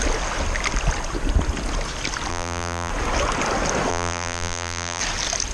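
Shallow water sloshing and lapping around a hand holding a fish under the surface, with a steady watery rush and scattered small splashy ticks.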